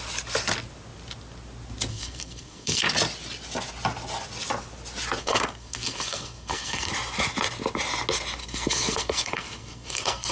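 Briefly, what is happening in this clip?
Paper stickers being peeled off their backing sheets and pressed onto a planner page, with rustling of paper and the clear plastic sheet beneath. Irregular soft rustles and crackles, with a few sharper ticks.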